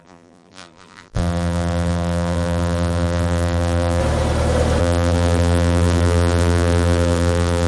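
A single-seater race car's engine idling steadily on a stand with its wheels off, starting abruptly about a second in, after a few faint clicks and rustles of handling.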